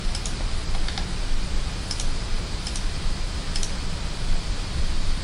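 Computer mouse clicking about five times, some clicks in quick pairs, over a faint steady low hum.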